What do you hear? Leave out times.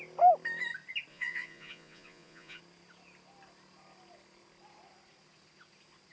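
Spotted dove giving its territorial calling coo.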